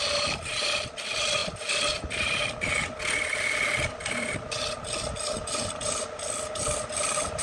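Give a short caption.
Electric wood lathe spinning a wooden vessel while a hand-held turning tool cuts into it: a continuous rasping scrape over a steady tone from the machine, broken by many brief gaps as the cut eases off.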